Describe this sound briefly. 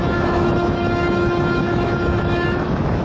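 Express train running at speed, heard through an open coach window: a steady rush of wheels on the rails and wind. The locomotive's horn sounds three long blasts.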